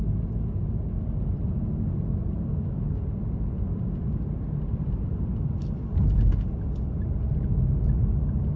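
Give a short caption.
A car driving, with a steady low rumble of engine and road noise.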